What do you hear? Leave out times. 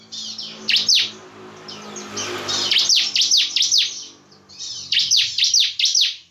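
Caged bar-winged prinia (ciblek) singing persistently.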